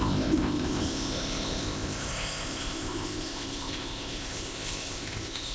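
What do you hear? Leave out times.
Steam traction engines running and moving off across a concrete yard: a steady mix of steam and rolling noise.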